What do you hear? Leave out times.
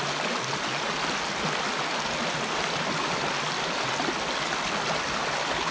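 Shallow rocky stream running over stones in small riffles, a steady rushing and babbling of water.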